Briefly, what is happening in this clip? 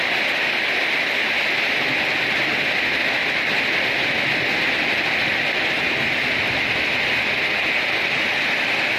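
Heavy rain pouring down, a dense, steady hiss with no breaks.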